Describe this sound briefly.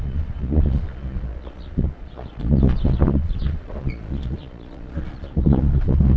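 Wind buffeting the microphone in uneven gusts, a low rumble that swells and drops.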